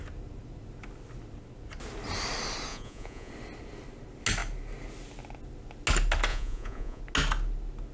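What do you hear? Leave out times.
Keys being pressed on a ZX Spectrum+ keyboard: about ten separate key clicks, unevenly spaced with long pauses between them.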